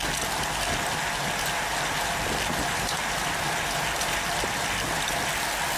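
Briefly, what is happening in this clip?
Steady rushing road and wind noise of a road bicycle rolling at speed in a group ride, heard from a camera mounted low on the bike, with scattered clicks and rattles.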